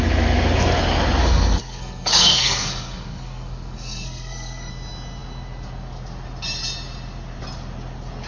Baustelle an der Friedrichstraße
Der ewige Sound des Aufschwungs.